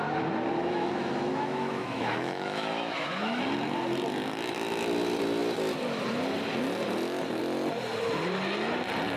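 Two drift cars in tandem, one a BMW E30 with an E39 M5's V8 engine, revving hard: the engine note climbs and drops again and again as the drivers work the throttle through the slide, over the hiss of skidding tyres.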